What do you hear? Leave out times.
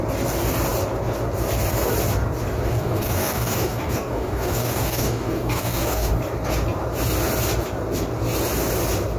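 Soft broom sweeping fine dust across a tiled floor.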